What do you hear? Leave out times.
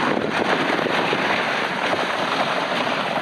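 Steady rushing noise of wind on the microphone mixed with the dog sled's runners scraping over icy river trail as the dog team pulls at a run.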